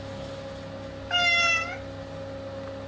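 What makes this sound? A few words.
cat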